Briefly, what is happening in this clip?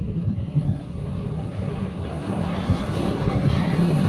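Motorbikes passing on the road, engine sound swelling and fading.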